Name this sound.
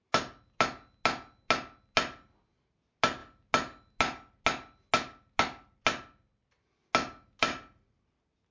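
hammer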